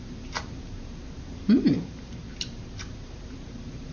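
A person quietly eating a soft marshmallow: a few faint mouth clicks and smacks, with a short hummed "mm" a little under two seconds in.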